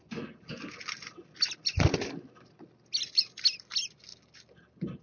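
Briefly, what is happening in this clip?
Scarlet-chested parakeets chirping in short clusters of rapid, high twitters that recur throughout.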